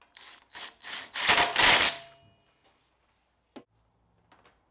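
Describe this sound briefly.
A socket tool tightening the cable terminal nuts on a winch motor's studs.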